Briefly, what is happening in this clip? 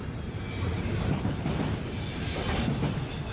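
Double-stack container train's well cars rolling past: steady rumble with wheel clatter over the rail joints.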